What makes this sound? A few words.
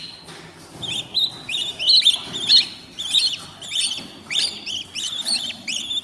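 budgie chick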